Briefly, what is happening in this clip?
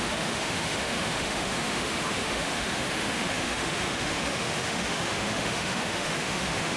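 Waterfall pouring over a concrete dam, heard up close: a steady, loud rush of falling water.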